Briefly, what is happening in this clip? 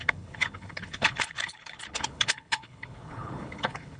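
Aluminium bar clamps being set across a wooden box frame and snugged up: scattered metallic clicks, clinks and short rattles of the clamp heads and jaws sliding and locking on the bars, in several quick clusters.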